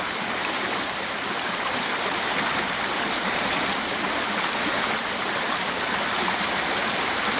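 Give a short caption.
Shallow brook babbling steadily as its water spills in a thin sheet over a fallen log lying across the stream.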